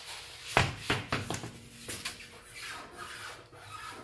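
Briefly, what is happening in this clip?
Handling noise from work on the van's rear wheel and brake drum: a few sharp knocks.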